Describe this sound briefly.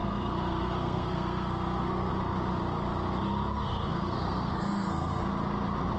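Go-kart motor running at speed, its pitch rising and falling again and again as the kart accelerates down the straights and slows for the corners.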